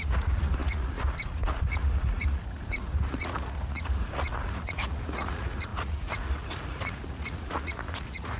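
Mexican prairie dog giving its repeated alarm bark: short, high chirps about twice a second, typical of a colony member warning of an approaching person. Low wind rumble on the microphone underneath.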